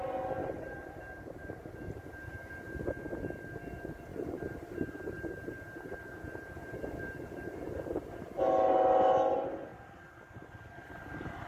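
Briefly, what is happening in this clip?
Norfolk Southern diesel freight locomotives' multi-note air horn sounding three blasts.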